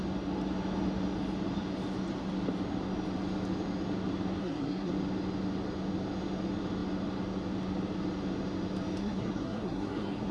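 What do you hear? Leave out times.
Steady, unbroken drone of jet aircraft on an airport ramp heard from inside a vehicle cabin: a low hum with fainter whining tones above it, holding level throughout.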